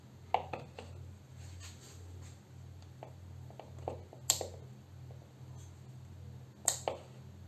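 Sharp clicks and light knocks of a homemade shower-head lamp's metal head being swivelled and tilted by hand, a few near the start, the loudest about halfway through and a pair near the end, over a steady low hum.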